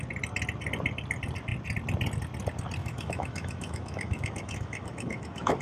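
Motorcycle engine idling: a steady low rumble, with a scatter of faint high ticks over it.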